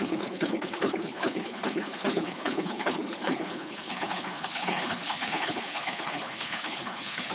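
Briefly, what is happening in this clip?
Automatic LED insertion machine running, its head pressing through-hole LEDs into a circuit board in a rapid, even run of mechanical clicks over a steady machine hum.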